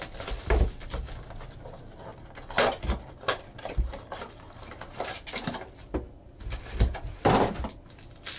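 Handling noise from opening a trading-card blaster box: cellophane wrapper crinkling, the cardboard box being opened, and card packs set down on a tabletop. Several sharp knocks and taps are spread through it.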